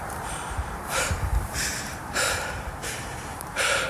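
A person breathing hard while walking through the woods, a short breath about every second and a quarter, over a low rumble of walking and phone handling.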